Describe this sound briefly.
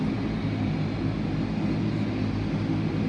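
De Havilland Canada Dash 8-300 turboprop taxiing, its Pratt & Whitney Canada PW123 engines and propellers running at low power with a steady hum made of several low tones, heard through terminal window glass.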